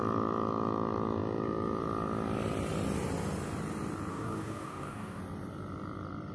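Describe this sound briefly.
Road traffic: cars driving past close by.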